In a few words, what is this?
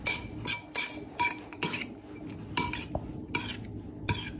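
utensil on bowl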